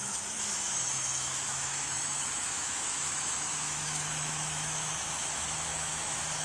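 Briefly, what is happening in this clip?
Steady outdoor background noise.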